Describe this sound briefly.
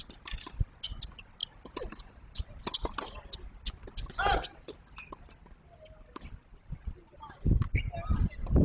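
Tennis ball bouncing on a hard court and struck by racket strings: a series of sharp pops.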